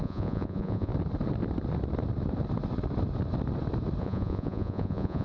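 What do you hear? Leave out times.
Steady wind rumble on the microphone of a motorcycle riding at cruising speed, a BMW R1200GS boxer twin, with engine and road noise mixed in beneath it.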